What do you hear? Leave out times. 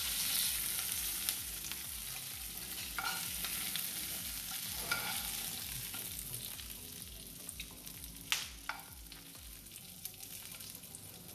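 Turmeric-marinated octopus pieces sizzling in hot olive oil in a frying pan, with a metal spoon clinking and scraping against the pan now and then.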